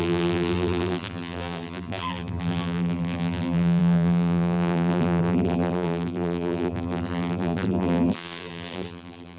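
Coach bus engine and road noise heard from inside the passenger cabin. The drone rises in pitch as the bus pulls harder, then drops abruptly to a quieter hum about eight and a half seconds in.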